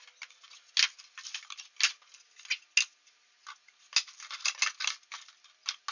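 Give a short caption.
A cardboard flat-pack box being opened and its black laminated particleboard panels slid out and laid down: irregular scraping and rustling of cardboard against board, with light taps and knocks.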